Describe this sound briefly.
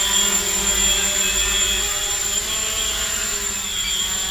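Micro quadcopter's brushless motors and carbon fiber props buzzing in flight, the pitch wavering up and down with constant throttle corrections.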